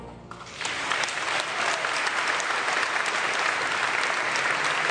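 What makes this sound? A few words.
applause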